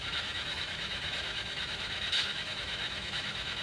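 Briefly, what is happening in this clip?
SB7 spirit box sweeping through radio stations: a steady hiss of radio static.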